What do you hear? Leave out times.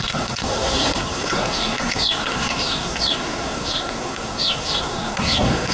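Irregular clicks, knocks and scrapes as a plastic 50-amp shore-power inlet and its stiff cable are worked into a hole in a school bus's sheet-metal side, with a screwdriver in hand.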